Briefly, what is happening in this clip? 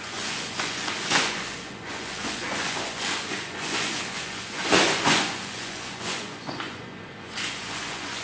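Plastic mailer bag and bubble wrap crinkling as a parcel is unwrapped.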